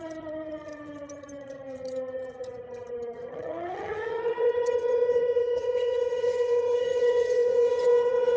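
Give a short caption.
Civil-defence air-raid siren sounding an alert.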